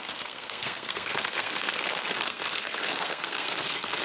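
Crumpled paper wrapping crinkling and rustling continuously as it is pulled off a gift by hand.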